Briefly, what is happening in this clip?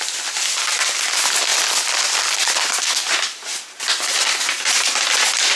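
Packaging of a CD being crinkled and pulled open by hand: a dense, irregular run of crackling with several louder crackles.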